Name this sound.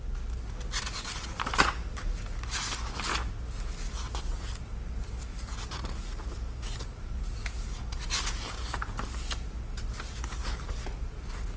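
book pages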